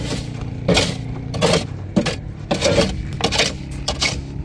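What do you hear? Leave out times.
Shovel scraping and clanking against a wheelbarrow and metal basin as concrete is shovelled up and tipped out, heard as a run of sharp, irregular knocks and scrapes.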